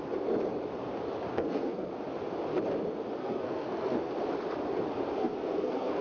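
Whitewater of a Class 3 rapid rushing and splashing around a drift boat as it runs the waves, a steady loud roar of water heard from on board.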